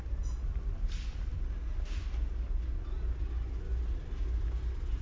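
A low, steady rumble from a camera carried at walking pace, with two short scuffs about a second and one and a half seconds in.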